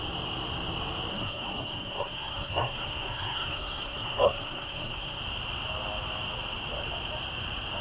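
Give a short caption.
Night insect chorus.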